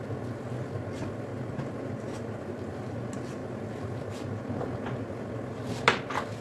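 Spatula scraping and clicking against a frying pan as spaghetti is tossed, over a steady hiss; one sharp knock about five and a half seconds in, followed by a lighter one.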